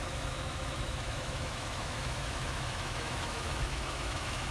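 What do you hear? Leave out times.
Scania 770S 16.4-litre V8 diesel truck running alongside on the highway through a straight-piped exhaust: a deep, steady rumble mixed with road noise.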